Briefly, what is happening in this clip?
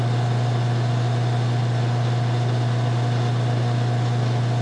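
Craftsman half-horsepower garage door opener motor running with a steady hum as it drives its sprocket through a close cycle.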